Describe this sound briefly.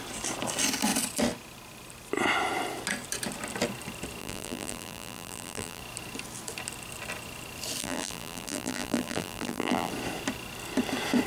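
Scattered light clicks, taps and rustles of hands handling a strip of blue painter's tape at a wooden radio cabinet's dial, over a faint steady high whine.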